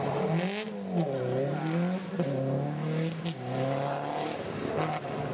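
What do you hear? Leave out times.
Rally cars on a gravel forest stage, the engines revving up and down through gear changes as they approach and pass, with occasional sharp cracks.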